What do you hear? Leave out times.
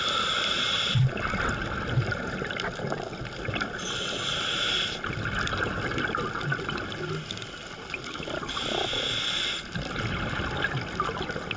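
Scuba diver's regulator breathing underwater.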